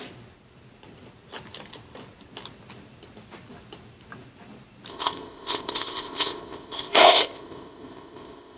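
Toy trains being handled, with small plastic clicks and knocks, then a run of louder clattering that ends in one sharp loud clatter about seven seconds in.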